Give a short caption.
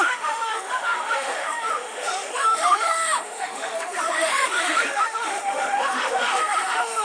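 A crowd of people shouting and yelling over one another, with many loud high cries.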